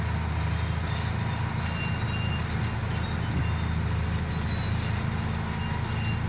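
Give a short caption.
Komatsu D155 crawler bulldozer's diesel engine running steadily as the machine moves across the slope, a loud continuous low hum.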